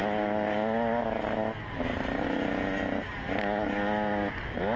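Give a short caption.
2015 KTM 125 single-cylinder two-stroke dirt bike engine revving hard under load.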